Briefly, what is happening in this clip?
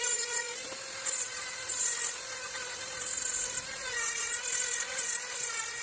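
Handheld rotary tool with a small grinding stone shaping a repaired cooling fin on a cylinder block: a steady high motor whine whose pitch dips and wavers as the stone bears on the work.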